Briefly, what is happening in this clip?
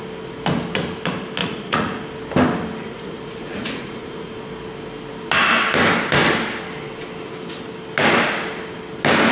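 Green plastic mallet tapping the top of a Polaris 700 twin's cylinder block, driving the jug down over the pistons onto the crankcase. Irregular taps, some in quick runs.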